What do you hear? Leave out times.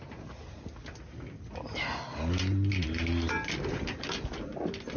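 Beef cattle mooing repeatedly in the calving pen, about eight separate low calls.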